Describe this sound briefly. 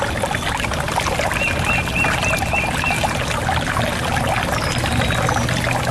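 Steady trickling water.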